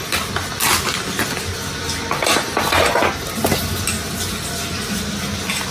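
Metal kitchen tongs and utensils clinking against the hot pot and dishes: a handful of sharp, scattered clinks, the loudest about two and a half seconds in.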